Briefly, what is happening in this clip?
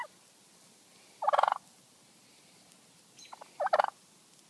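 A wild turkey tom calling over and over at close range.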